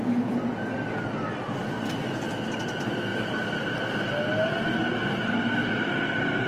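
Running sound inside a JR East E233-series electric motor car: the traction inverter and motors whine over a steady rumble, with a tone that rises about a second in and then holds steady and high, and a lower rising tone near the end, as the train pulls away and accelerates.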